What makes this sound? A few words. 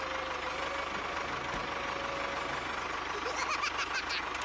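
tractor engine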